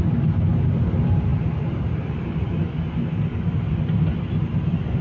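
Steady low rumble of a car driving on a wet road, engine and tyre noise heard from inside the cabin.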